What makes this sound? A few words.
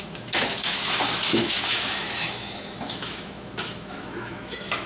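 tabletop handling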